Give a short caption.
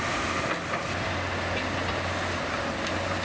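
Heavy machinery at work: a diesel engine running with a steady low hum.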